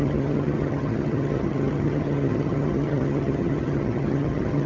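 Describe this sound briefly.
Steady white noise, low and rushing.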